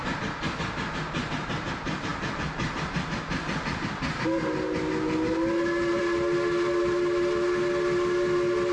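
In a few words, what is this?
steam train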